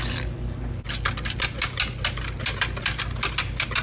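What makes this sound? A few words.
whisk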